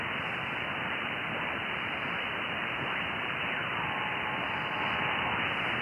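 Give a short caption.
Icom IC-7610 HF receiver hiss in upper sideband as the operator tunes across the 20-metre band, the noise held below about 3 kHz by the 2.9 kHz filter.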